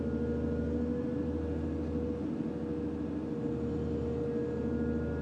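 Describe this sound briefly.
Sea-cleaning boat's engine and hydraulic debris conveyor running steadily: a low hum under a steady whine.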